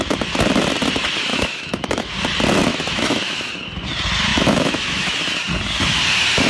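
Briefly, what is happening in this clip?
A fireworks display going off continuously: dense crackling and popping.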